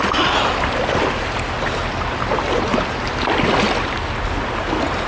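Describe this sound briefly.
River water moving and splashing.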